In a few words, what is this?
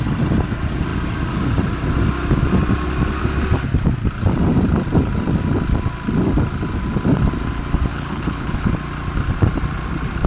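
motorcycle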